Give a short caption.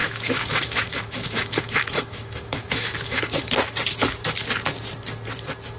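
Gloved hand mixing raw rice with ground meat and chopped vegetables in a plastic bowl: an irregular rustling and crackling of grains and glove, with sharp clicks scattered throughout.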